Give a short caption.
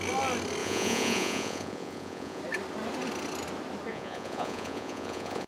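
Boat running fast on four Mercury outboard motors, the motors humming under the rush of the wake and wind on the microphone.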